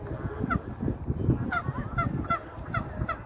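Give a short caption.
A goose honking.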